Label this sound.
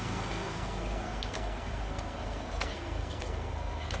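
footsteps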